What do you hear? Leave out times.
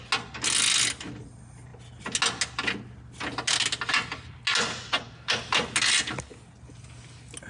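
Hand tools working on metal fittings under a car's hood: irregular clicks, clinks and knocks of a wrench and hardware, coming in quick clusters with short pauses, over a steady low hum.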